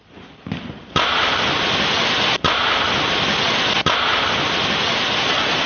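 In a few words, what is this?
firework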